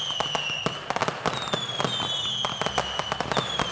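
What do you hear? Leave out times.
Consumer fireworks going off in a finale: a fast, continuous run of bangs and crackles.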